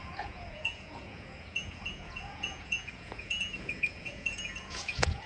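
Farmyard ambience with livestock about: short high-pitched notes repeating irregularly over a low steady background, and a sharp knock near the end.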